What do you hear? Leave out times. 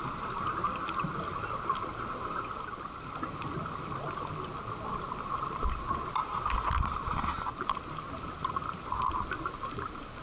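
Underwater ambience recorded on a scuba dive over a reef: a steady crackling hiss that swells and fades, with a few sharp knocks.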